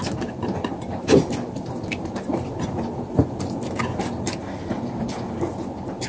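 Someone eating cooked shrimp by hand: faint chewing and the small clicks and crackles of shells being peeled, with one louder sharp click about a second in.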